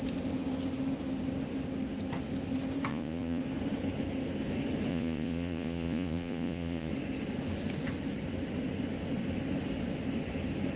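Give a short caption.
Hyundai excavator's diesel engine running steadily under load while the bucket digs into an earth bank.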